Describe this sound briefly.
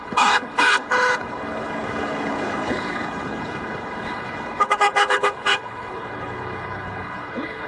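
Car horns honking from passing vehicles.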